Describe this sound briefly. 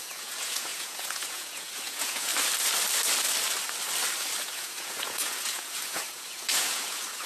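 Foliage rustling and stems and twigs snapping as a person picks from a dense thicket of shrubs and vines by hand: a dozen or so sharp snaps spread through.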